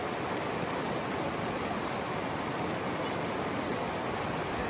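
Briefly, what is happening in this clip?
A shallow river rushing over rocks and small rapids: a steady, loud rush of water.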